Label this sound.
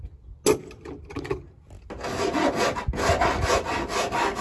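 metal file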